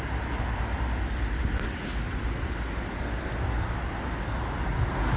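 Steady low outdoor rumble, unpitched and unsteady in level, with a single sharp click about one and a half seconds in.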